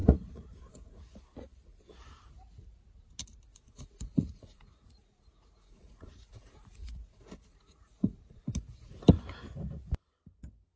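A screwdriver tip scraping and clicking in the rusty threaded screw holes of an old vise jaw, with the metal parts knocking as they are handled: irregular small taps and scrapes, with a few sharper knocks near the end, stopping abruptly about ten seconds in.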